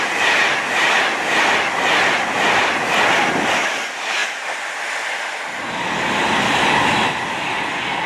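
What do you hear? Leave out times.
Class 390 Pendolino electric train passing close by at speed.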